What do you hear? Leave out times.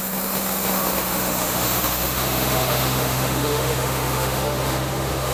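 Farm tractor diesel engine pulling a trolley loaded with soil.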